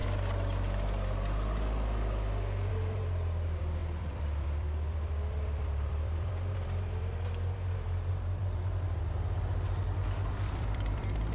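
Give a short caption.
An ASV RT-65 compact track loader running and working over gravel, with a whine that wavers up and down in pitch.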